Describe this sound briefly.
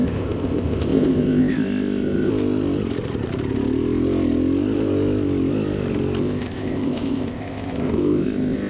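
KTM two-stroke enduro dirt bike engine, revving up and down continually as the throttle is worked. A few sharp knocks from the bike over the rough ground break through.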